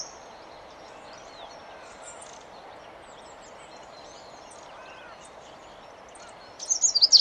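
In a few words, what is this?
wren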